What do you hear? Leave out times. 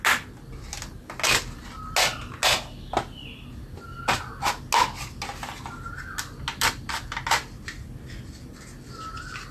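Plastic toy guns clacking and knocking against each other as they are picked up and moved through a pile.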